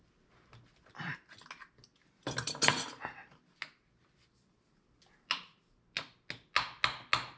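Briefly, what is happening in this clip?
A small ball-peen hammer tapping a metal support rod into a sculpture armature.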